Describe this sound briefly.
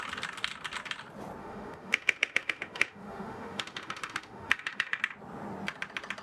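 Typing on a Royal Kludge RK71 compact mechanical keyboard: a steady stream of irregular keystroke clacks.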